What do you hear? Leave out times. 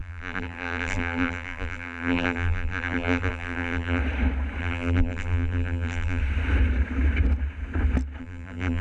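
Rushing water of a breaking wave and whitewater around a stand-up paddleboard, heard through a board-mounted camera with heavy wind buffeting on its microphone and scattered sharp splashes.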